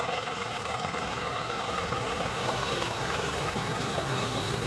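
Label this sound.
diesel locomotive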